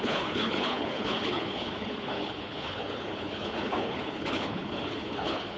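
A long rake of EWS freight wagons rolling past close by at speed. A steady rumbling hiss of wheels on rail is broken by occasional irregular clunks as the wheelsets run over the track.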